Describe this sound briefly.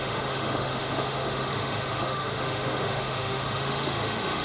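Polaris Ranger 4x4 side-by-side's engine running at a steady low drone while it drives across a field, with the noise of the vehicle riding over the ground mixed in.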